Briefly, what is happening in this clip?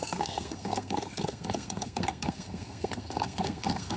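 A stick stirring aloe vera juice in a plastic jug, knocking against the jug's sides in a quick, steady rhythm of clacks.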